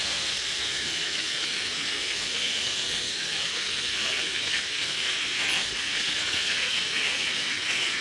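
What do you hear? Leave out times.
Steady rushing hiss of wind and road noise while riding a motorcycle at speed, wind buffeting the action camera's microphone, with only a faint engine note beneath it.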